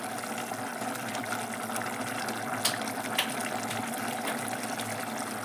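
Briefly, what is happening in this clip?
Potato curry simmering steadily in an open pressure cooker pot.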